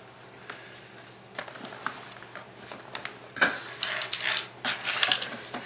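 Handling noise from a plastic laptop being turned round on carpet: scattered light taps, clicks and rustling, with one sharper knock about halfway through, over a faint steady hum.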